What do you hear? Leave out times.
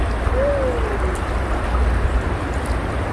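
Shallow river flowing over rocks: a steady, even rushing.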